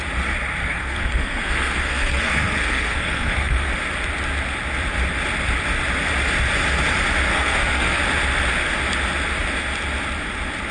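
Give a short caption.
Wind rushing over a helmet-mounted camera along with the hiss of sliding down through snow.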